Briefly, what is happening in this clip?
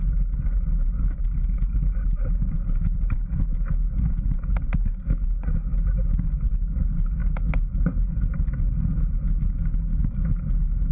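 Steady rumble and rush of a mountain bike ride on a dirt trail, picked up by the rider's camera: wind buffeting the microphone and tyres rolling over the ground, with scattered clicks and rattles from bumps.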